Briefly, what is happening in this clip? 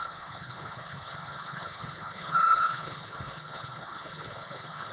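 Shallow river rushing steadily over rocks.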